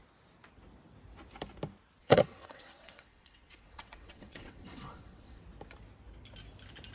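Metal climbing gear clinking: carabiners and quickdraws jangling on a lead climber's harness, in scattered light clicks, with one sharp knock about two seconds in.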